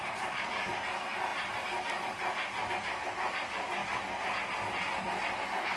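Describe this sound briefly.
H0-scale model BR 44 steam locomotives running with their steam sound: a steady hiss with faint irregular clicking of wheels on the track.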